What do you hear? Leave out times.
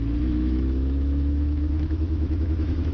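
A road vehicle's engine running while driving, over a constant low rumble.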